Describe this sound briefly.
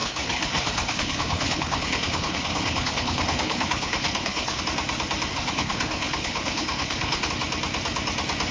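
Small single-cylinder diesel engine of a portable water well drilling rig, just started on its electric starter. It runs at a steady speed with a fast, even beat of firing pulses.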